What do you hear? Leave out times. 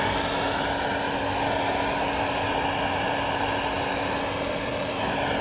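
Vacuum cleaner running steadily: a constant motor hum under a rushing airflow whose pitch wavers up and down now and then.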